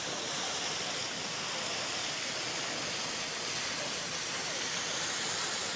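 Fountain jet falling back into its stone basin: a steady rushing splash of water.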